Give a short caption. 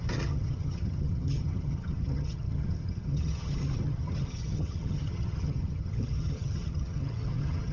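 Strong wind buffeting the microphone over the wash of choppy waves around a small boat, with a few sharp clicks.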